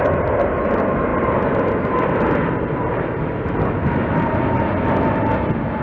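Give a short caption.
Jet engines of a twin-engine wide-body airliner, a Boeing 777, climbing out on departure.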